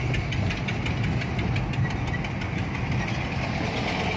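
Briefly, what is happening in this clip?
Steady road and engine noise heard from inside a moving car's cabin.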